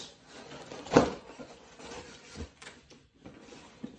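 Cardboard pizza box handled and opened amid rustling bedding, with a sharp knock about a second in and a few softer taps.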